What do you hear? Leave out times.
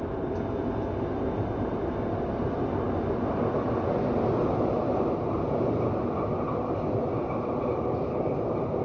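Running noise inside a Yokohama Municipal Subway 3000A-series car with Mitsubishi GTO-VVVF traction control: a steady rumble of wheels on rail.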